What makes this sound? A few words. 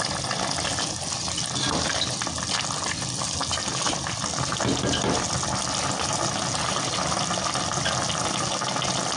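boiling pot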